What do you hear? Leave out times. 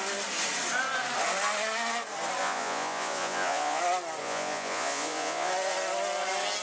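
Several autocross race cars' engines revving hard on a dirt track, overlapping, their pitch rising and falling as they accelerate and lift off through the corners.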